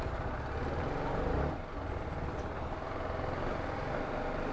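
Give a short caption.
Motorcycle engine running at low road speed in a low gear, with a fast, steady firing pulse.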